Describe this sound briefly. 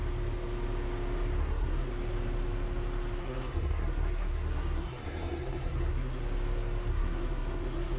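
Yard spotter truck's engine running steadily under way, a constant low rumble with a steady hum over it.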